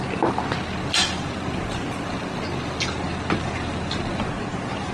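Chopsticks clacking against plastic food trays and a noodle cup while eating: a few short, sharp clicks, the loudest about a second in, over a steady low hum.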